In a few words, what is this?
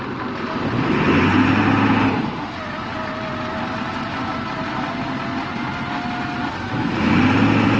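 vehicle engine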